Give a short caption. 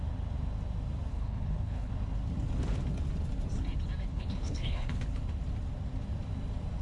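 Semi truck's diesel engine and road noise heard from inside the cab while driving: a deep, steady rumble that holds at cruising speed.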